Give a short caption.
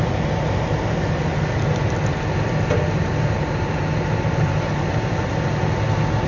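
Hagedorn Extravert manure spreader unloading snow, powered by a New Holland T7250 tractor: a steady mechanical drone as the spreader grinds up ice chunks and throws the snow out.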